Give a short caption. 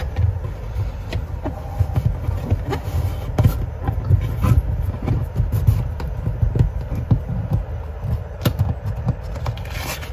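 Hands handling paper postcards against a wall while pinning them up.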